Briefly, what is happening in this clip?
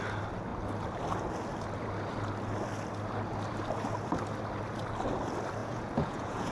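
River water splashing and lapping against a kayak's hull as it moves with the current.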